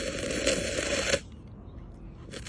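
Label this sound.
stick scraping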